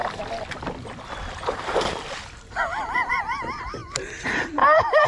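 A smallmouth bass thrashing and splashing at the side of a kayak as it is landed, with knocks against the boat. In the second half come high, wavering vocal cries, the loudest near the end.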